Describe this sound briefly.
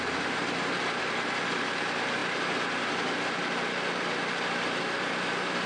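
Peterson Slabber chainsaw mill running under load as its .404 chain saws lengthwise through a waterlogged sinker log, a steady engine and chain-cutting noise.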